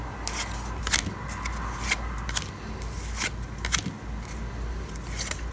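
Stack of baseball trading cards being flipped through by hand, each card slid off the front of the stack with a faint slide and soft click, repeating every second or so.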